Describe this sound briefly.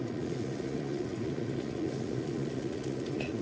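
Watercress stir-frying in a wok: steady sizzling, with a few short scrapes of the metal spatula against the wok as it is stirred.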